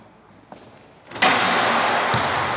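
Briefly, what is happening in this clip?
A basketball striking the glass backboard and rim of a gym hoop.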